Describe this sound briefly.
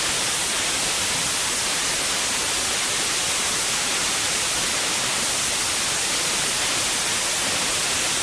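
Steady, even hiss that does not change.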